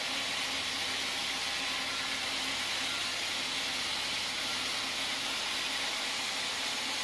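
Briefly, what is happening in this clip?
Band sawmill blade ripping lengthwise through a large log, a steady high saw noise with the machine running under it.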